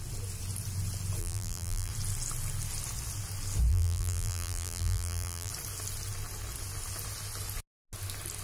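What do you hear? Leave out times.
Oat-coated banana balls deep-frying in hot oil in a pan.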